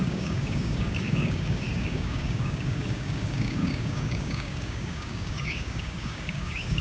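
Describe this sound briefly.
Steady rain falling and dripping from the edge of a thatched roof.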